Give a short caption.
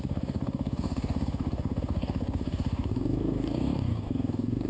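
Dirt bike engine running at low revs with short blips of throttle while crawling over creek rocks.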